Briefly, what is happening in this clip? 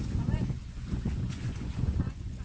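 Wind rumbling and buffeting on the microphone by a choppy lake, with faint voices in the background.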